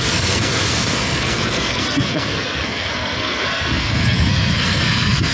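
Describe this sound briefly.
Tropical cyclone wind rushing through trees and buffeting the microphone.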